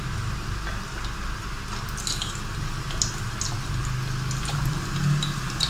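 Chopped garlic starting to fry in hot oil in a steel pot: faint, scattered sizzling pops over a low steady hum.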